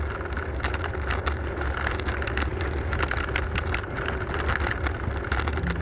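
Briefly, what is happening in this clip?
Steady wind and road rumble on a bicycle-mounted camera, with frequent sharp clicks and rattles as the bike rolls over the paved road.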